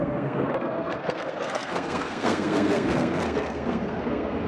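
Jet roar of a Panavia Tornado F2's twin RB199 turbofan engines in afterburner during a low pass, with a harsh crackle from about a second in until nearly the end.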